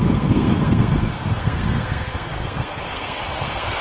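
Gusty wind rumble on the microphone that dies away after about a second and a half, then the growing hiss of a vehicle approaching along the road.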